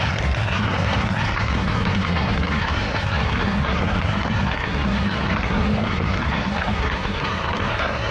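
Rain pattering on a tarp shelter, over the steady low hum of a boat engine; the hum's higher tone weakens about seven seconds in.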